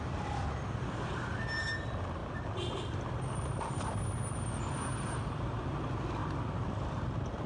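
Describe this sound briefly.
Motor scooter riding slowly through dense motorbike and car traffic: a steady low rumble of engine and road noise that holds even throughout, with a few faint short high tones from the surrounding traffic.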